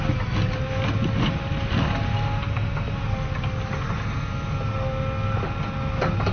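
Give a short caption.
A JCB 3DX backhoe loader's diesel engine running under load with a steady hydraulic whine as the backhoe arm digs.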